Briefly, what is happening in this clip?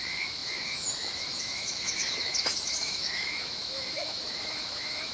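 Frogs croaking and insects trilling steadily at a pond edge, under a row of repeated short chirps.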